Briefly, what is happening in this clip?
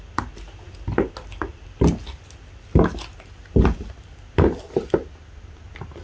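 Footsteps in high-heeled shoes.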